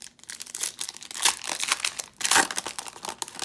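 Foil wrapper of a Donruss Optic trading-card pack being torn open and crinkled as the cards are pulled out: a dense crackling, loudest about one and a half and two and a half seconds in.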